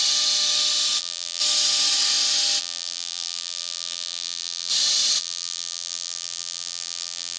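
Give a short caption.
Holztek CNC-2500A horizontal drilling machine running: a steady loud hiss with several steady whining tones from the drilling head's motor, some of them fading in and out, as the head works along the edge of a clamped wood panel.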